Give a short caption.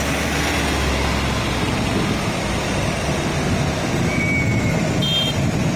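Fully loaded three-axle cargo trucks rolling slowly past, their diesel engines running steadily under load with tyre and road noise.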